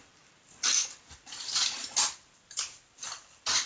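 Small craft items such as wooden popsicle-stick pieces being handled and set down, making a series of short clatters and rustles about one a second.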